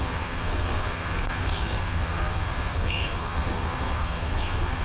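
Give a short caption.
Steady low electrical hum and hiss from a computer microphone, with faint bird chirps scattered throughout and a couple of sharp clicks from a computer mouse.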